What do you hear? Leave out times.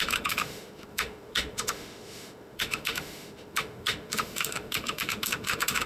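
Keys of a YEYIAN SPARK mechanical keyboard with clicky OUTEMU Blue switches being pressed. The sharp clicks come in quick, irregular runs with brief pauses between them.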